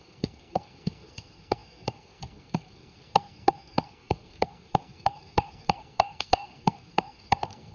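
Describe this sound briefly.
A pestle pounding red chilies and salt in a mortar.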